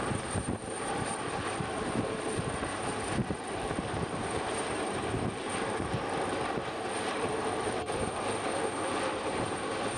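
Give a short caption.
AgustaWestland AW139 coastguard search-and-rescue helicopter hovering low over the sea, its rotor and turbine engines running steadily, with a thin high whine above the rotor noise.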